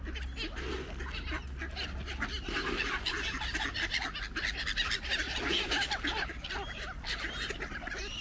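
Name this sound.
geese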